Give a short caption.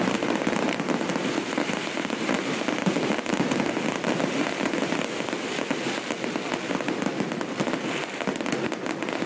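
Fireworks display.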